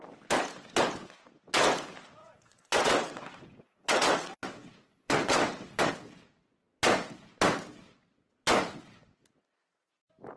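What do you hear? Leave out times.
Rifle shots on an outdoor range.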